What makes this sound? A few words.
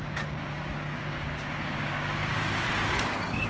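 tractor engine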